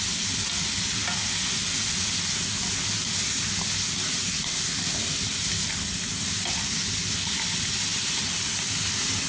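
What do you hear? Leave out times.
Chopped wild bird meat sizzling steadily as it is stir-fried in a metal wok, with a few sharp clicks as it is stirred against the pan.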